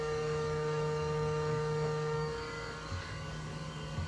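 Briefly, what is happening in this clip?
CNC milling machine running, cutting an intercooler adapter flange: a steady hum made of several fixed tones.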